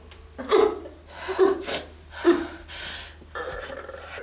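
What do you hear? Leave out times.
A woman sobbing.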